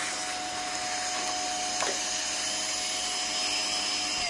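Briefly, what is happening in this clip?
Vacuum cleaner running steadily, its hose sucking up broken windscreen glass and debris from the car's interior with scattered clicks and rattles.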